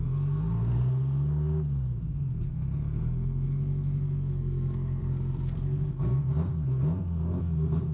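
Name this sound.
car engine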